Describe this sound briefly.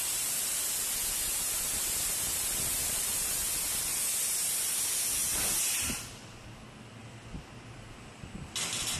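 1000 W fiber laser cutter slicing 1.6 mm stainless steel sheet: a loud, steady hiss of assist gas jetting from the cutting head through the cut.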